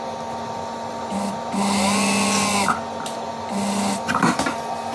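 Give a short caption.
Small watchmaker's lathe motor whirring as a graver turns down a thin watch bushing to size.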